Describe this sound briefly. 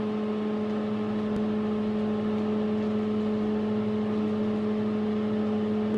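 A small motor hums steadily at one fixed pitch.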